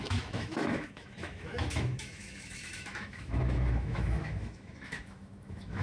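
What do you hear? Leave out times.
Irregular knocks and bumps.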